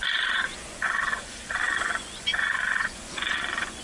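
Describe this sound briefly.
Frogs calling.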